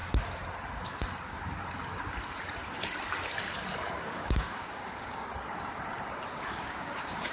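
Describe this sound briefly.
Small river waves lapping and splashing against shoreline rocks, a steady watery wash, broken by a few sharp knocks.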